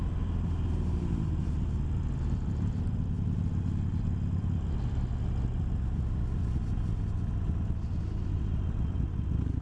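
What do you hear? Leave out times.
Harley-Davidson Iron's air-cooled V-twin, fitted with a 1200 kit and Screamin' Eagle slip-on mufflers, running under way.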